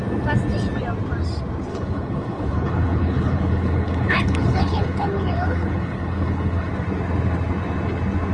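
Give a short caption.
Car engine and tyre noise heard from inside the cabin while driving on smooth fresh asphalt.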